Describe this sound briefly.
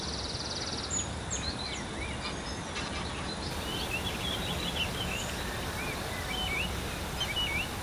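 Many short bird calls scattered throughout, with greylag geese and mallards calling among them, over a steady low background noise.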